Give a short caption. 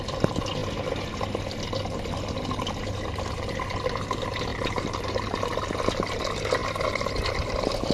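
Water trickling and splashing steadily, as in the circulating water of a hydroponic PVC pipe system, with a fine crackle of many small drops.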